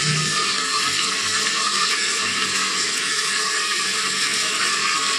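Chicken pieces and potato wedges sizzling in masala in an aluminium pressure cooker: a steady, even hiss.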